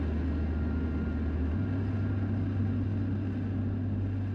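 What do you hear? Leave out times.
Rocket engines on Relativity Space's 3D-printed Terran 1 firing on the pad in a static test: a loud, steady rumbling noise.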